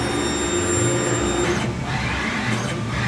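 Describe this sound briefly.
Brother GTX Pro direct-to-garment printer running its platen drive as the loaded platen travels into the machine.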